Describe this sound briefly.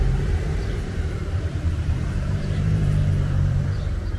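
A car driving slowly past close by.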